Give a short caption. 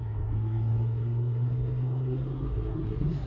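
Ford Focus ST engine and road noise inside the cabin while driving on a wet road.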